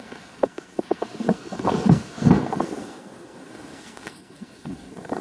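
Irregular knocks and thumps of handling in a small boat as a small zander is landed, loudest and most frequent about one and a half to two and a half seconds in, then quieter.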